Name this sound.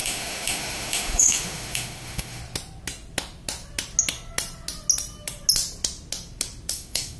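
lovebird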